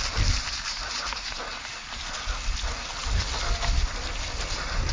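Mountain bike riding down a wet trail on an action camera: wind rushing over the microphone with a hiss from the tyres, and an uneven deep rumble of knocks as the bike goes over rough ground.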